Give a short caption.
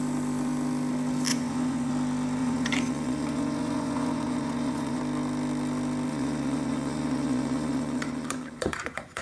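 Pod coffee machine's pump humming steadily as it dispenses milk into a mug for a latte.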